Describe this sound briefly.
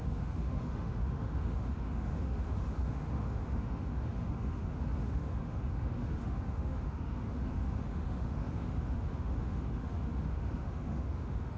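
Road noise inside the cabin of a Ford F-150 Lightning electric pickup on the move.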